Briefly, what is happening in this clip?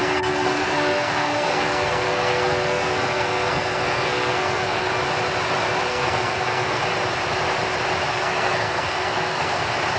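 Alpine mountain stream rushing fast over rocks in a steady white-water torrent.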